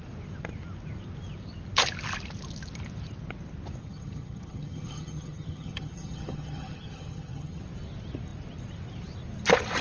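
Two short water splashes as a fishing line is jerked up out of a canal, one about one and a half seconds in and a louder one near the end, over a low steady background noise.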